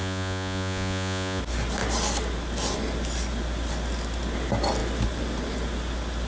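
A wooden fork clicking and scraping against a ceramic plate about five times, the sharpest click about two-thirds of the way through, over a steady low hum.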